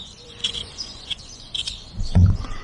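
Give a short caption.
Small Occ Tools carving knife slicing and paring wood from a bark-covered stick in short, irregular scraping cuts, with a few dull knocks as the stick is handled. Small birds chirp in the background.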